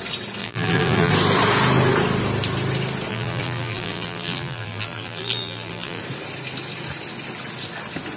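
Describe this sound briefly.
Tiered fiber stone-dust fountain running, water trickling from each bowl's spout into the bowl below with a steady splashing.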